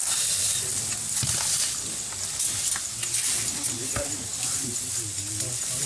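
People talking quietly in the background, over a steady high hiss and a few sharp clicks.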